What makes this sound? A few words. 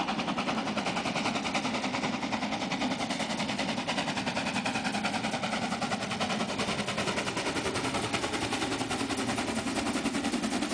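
steam train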